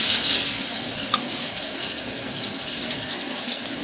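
Eggplant pieces sizzling steadily in hot oil in a frying pan, loudest in the first second, with one short clink about a second in.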